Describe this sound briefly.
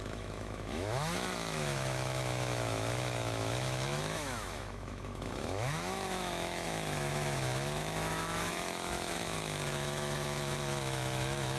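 Chainsaw cutting oak branches up in the tree: it revs high, sags in pitch as the chain bites into the wood and climbs again, over several cuts. Before and after the cutting it runs quieter at idle.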